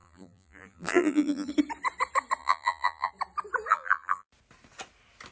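A person laughing hard in a rapid run of about six 'ha' pulses a second, starting low and climbing higher in pitch over about three seconds before breaking off. Two short clicks follow near the end.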